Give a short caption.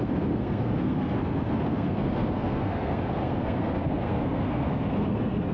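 Steady road and wind noise of a car cruising on a freeway, an even rush with no changes.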